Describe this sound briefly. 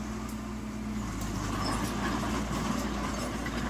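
Diesel engines of heavy earthmoving machinery running. The engine hum shifts between steady levels several times, with a few sharp clicks.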